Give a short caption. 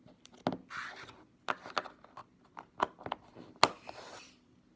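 Handling noise.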